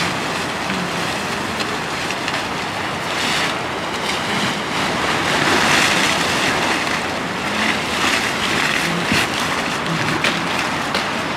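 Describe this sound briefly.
Leafy cut branches rustling as they are handled, gathered and piled for fodder.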